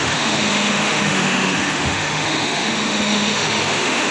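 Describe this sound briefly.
Shark NV380 upright vacuum cleaner running over carpet, loud and steady.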